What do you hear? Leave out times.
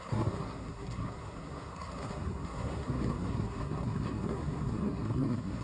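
Wind buffeting the microphone of a handlebar-mounted action camera on a moving bicycle, mixed with the rumble of city road and traffic noise.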